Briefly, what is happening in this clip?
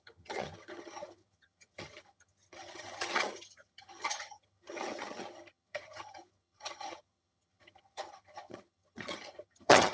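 Hand tools striking rock and gravel: irregular sharp clinks and clatters, several with a brief metallic ring. This is the sound of stone being chipped at a boulder that is being split by hand, with gravel raked and stones knocking together.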